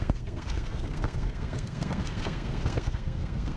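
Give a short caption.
Wind rushing over a rider-mounted camera's microphone at downhill mountain-biking speed, with a constant rattle and clatter of sharp knocks from the bike and tyres over rough dirt trail.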